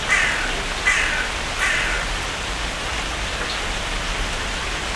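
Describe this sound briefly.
A steady hiss.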